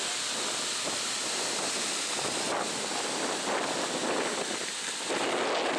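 Wind buffeting the microphone: loud, uneven rumbling gusts with no clear engine note, the strongest surge a little past the middle.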